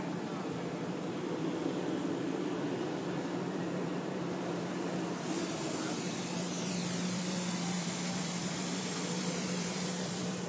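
KT20-120 hydrogen torch generator humming steadily. About five seconds in, a loud, even hiss from the hydrogen torch joins it, breaking off briefly near the end before resuming.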